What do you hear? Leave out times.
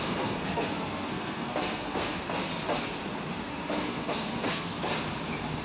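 Freight train of covered goods wagons rolling past, the wheels clacking over the rail joints in a steady repeating rhythm over the rumble of the running gear.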